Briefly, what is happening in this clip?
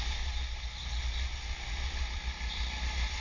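Go-kart running flat out, heard from the driver's seat: a loud, steady low rumble of wind and vibration on the camera.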